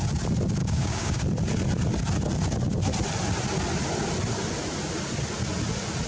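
Wind buffeting the microphone: a steady low rumble under a broad hiss.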